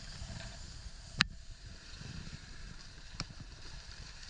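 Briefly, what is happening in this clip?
Wind buffeting the camera microphone while skiing downhill.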